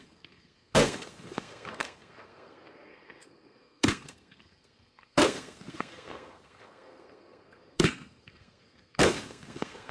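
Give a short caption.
Cutting Edge 'The Jaws' 500-gram 9-shot firework cake firing its shots one after another.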